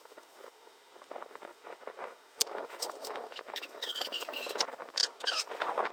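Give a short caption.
Hammock and metal hammock stand being handled as the hammock end is hooked on: soft rustles and small clicks.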